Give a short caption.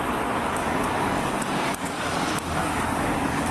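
Steady road traffic noise heard while riding among a large group of cyclists on a city road, with cars driving alongside.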